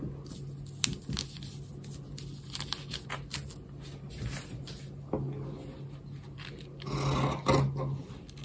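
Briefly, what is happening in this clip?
Cotton fabric being handled, folded and rustled on a wooden table.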